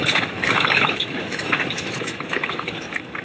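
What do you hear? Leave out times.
Wind buffeting the camera's microphone.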